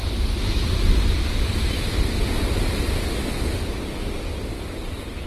Morning on the coast, Sound of the waves, Bird call
Binaural recordings, Sony PCM D100+ Soundman OKM II